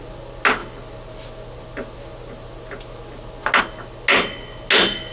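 Footsteps on a hard floor: one step about half a second in, then four sharp steps about half a second apart near the end, over a faint steady low hum.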